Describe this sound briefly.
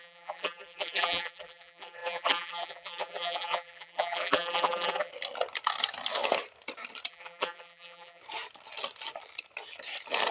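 Toy model cars clattering, clinking and scraping against each other and a concrete floor as they are stomped on and crushed underfoot, in an irregular run of many small impacts.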